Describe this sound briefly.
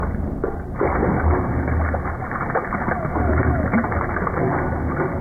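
Water pouring from an outdoor tap pipe onto a dog's back and splashing on wet concrete.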